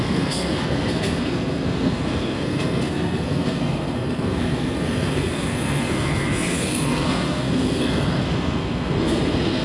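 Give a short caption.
Loaded autorack freight cars rolling past: a steady noise of steel wheels on rail, with occasional clicks.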